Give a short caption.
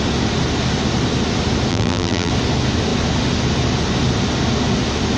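Steady cabin noise inside a 2007 New Flyer D40LFR diesel bus: a low engine hum under a constant hiss.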